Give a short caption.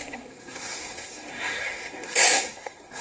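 Chewing and mouth noises from someone eating a cheeseburger close to the microphone.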